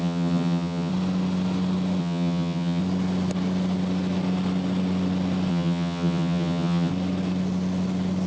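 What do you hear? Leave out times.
Aircraft engines and propellers droning steadily, heard inside the cabin.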